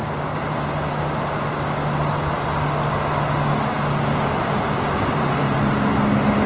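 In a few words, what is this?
engine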